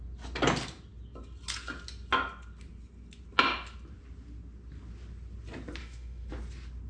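Glued-up wooden panels and their wooden cauls knocking and clattering together as they are handled and lifted off the bar clamps. There are four or five sharp knocks, the loudest a little under three and a half seconds in, with lighter clicks between them over a low steady hum.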